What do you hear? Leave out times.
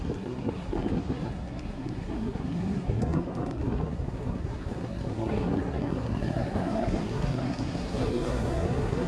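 Several go-kart engines racing round the track, their pitch rising and falling as they accelerate and lift off for the corners, the sound swelling and fading as the karts pass.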